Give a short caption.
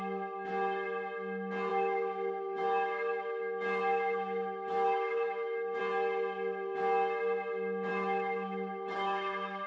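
Several large swinging bronze church bells of Bremen Cathedral ringing together. Their strokes follow one another quickly and evenly, and the ringing tones overlap.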